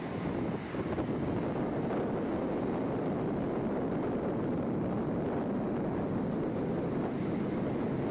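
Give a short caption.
Strong wind buffeting the microphone over the steady rush of breaking surf from rough, whitecapped seas.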